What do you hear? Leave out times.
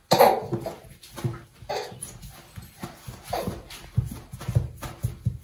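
A baby's short vocal sounds: a string of brief squeals and grunts.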